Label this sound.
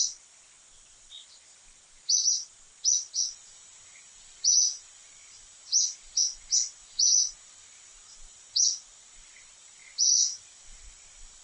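bird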